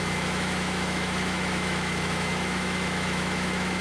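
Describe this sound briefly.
Miller Bobcat 250 welder/generator's 20 hp Kohler engine running steadily.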